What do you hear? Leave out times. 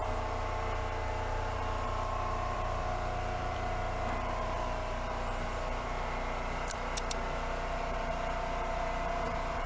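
Steady running noise inside an old passenger train carriage.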